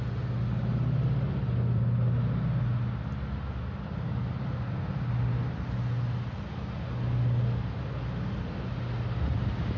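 The B-29 Superfortress's four Wright R-3350 radial piston engines running at a distance as the bomber flies away. It is a low, steady hum that swells and fades every second or two.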